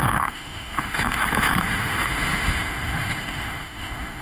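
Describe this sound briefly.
Skis hissing and scraping over packed snow on a downhill run, with wind rushing over the camera microphone.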